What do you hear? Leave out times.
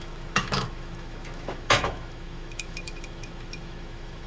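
Glass jar being opened and spooned from.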